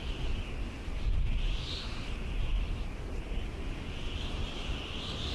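Outdoor field ambience: wind buffeting the microphone in uneven low rumbling gusts, over a steady, wavering high-pitched hiss.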